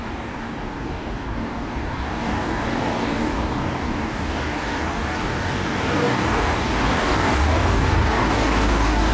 ambiance traffic people on the street 001
street sounds: traffic/cars people walking by and talkinng
ambiance, ambience, ambient, atmo, atmos, atmosphere, atmospheric, background, background-sound, cars, city, field-recording, general-noise, noise, people, soundscape, steps, street, talking, traffic, voice, walking